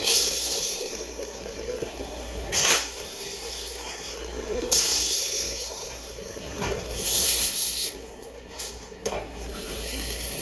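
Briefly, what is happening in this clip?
M7 railcar toilet flushing.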